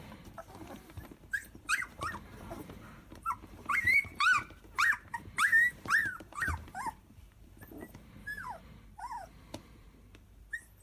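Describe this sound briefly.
Siberian husky puppies whimpering and squealing.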